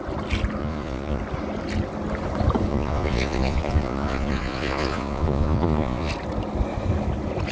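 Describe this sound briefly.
Kayak paddle blades dipping and splashing in calm seawater, with irregular sharp splashes and drips as the strokes go in and out, over wind buffeting the microphone. A faint steady hum runs underneath.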